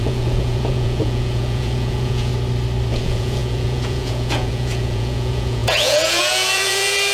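A steady low hum with a few light clicks and knocks of handling. Then, about five and a half seconds in, a router mounted in a benchtop router table switches on: its motor whine climbs quickly in pitch and settles into a steady high whine, ready to round over the cutting board's edges.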